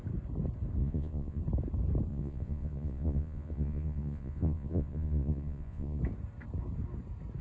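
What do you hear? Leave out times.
Wind buffeting the microphone in a gusty low rumble.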